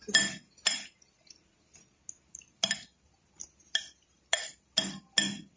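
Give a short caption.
A metal spoon clinking against a large bowl while a mayonnaise-dressed vegetable salad is stirred.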